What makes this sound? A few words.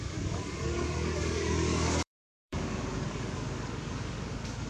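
vehicle engine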